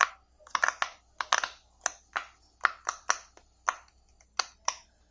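Bubbles of a silicone pop-it fidget toy being pushed through one after another with the fingertips: a string of short, sharp pops, roughly three a second at an uneven pace, some coming in quick pairs or threes.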